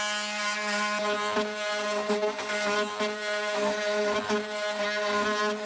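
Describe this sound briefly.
Electric saw fitted with a curved wood-cutting blade, running at a steady whine and cutting through the camper's wooden wall, with a rattling chatter as the blade bites.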